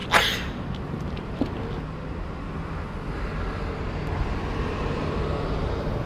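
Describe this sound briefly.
City street traffic ambience: a steady low rumble.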